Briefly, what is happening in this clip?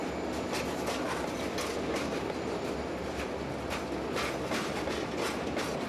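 Freight train boxcars rolling past at trackside: a steady rumble of steel wheels on rail, broken by irregular sharp clicks and clanks from the passing cars.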